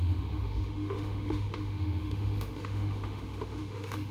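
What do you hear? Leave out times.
Four kittens eating from a plastic bowl: faint, scattered small clicks of chewing and of mouths knocking the bowl, over a steady low hum.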